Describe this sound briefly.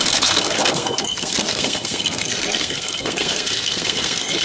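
Homemade pulk sled's runners scraping and chattering over rough lake ice, a steady gritty rasp full of clicks and rattles.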